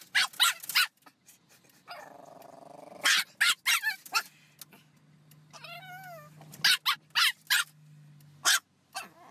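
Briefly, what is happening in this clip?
Dogs barking in four volleys of quick, sharp barks. The first comes from a chihuahua; the rest come from a black dog inside a car, barking at the windshield.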